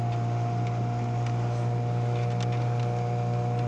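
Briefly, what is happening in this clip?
A motorboat's engine running steadily while the boat is under way, a constant drone at an unchanging pitch.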